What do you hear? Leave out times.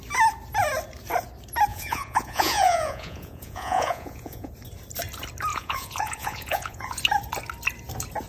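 American Bully puppies yelping and whining in many short, mostly falling calls that sometimes overlap as they squabble, with scattered clicks and taps between the calls.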